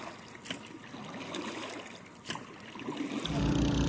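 Floodwater trickling and sloshing, with two sharp knocks. Near the end a steady engine hum comes in and gets louder.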